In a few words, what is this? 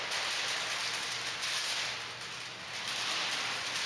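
spray gun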